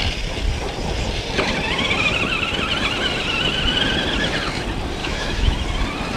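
Electric RC truck's motor and drivetrain whining as it runs up a sand dune, the pitch rising and wavering for about three seconds before it cuts off, over a steady wind noise.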